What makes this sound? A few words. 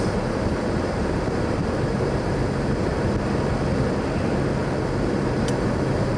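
traffic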